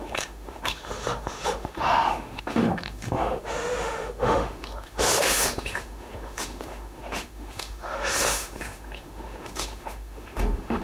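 Close-miked eating of spicy instant noodles: wet chewing with several slurps of noodles, the loudest about five and a half seconds in.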